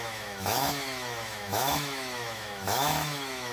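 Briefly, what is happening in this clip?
Yamaha F1ZR's two-stroke single-cylinder engine breathing through a Kensae Pro aftermarket exhaust. It is blipped about a dozen times in quick succession, each rev rising sharply and falling back.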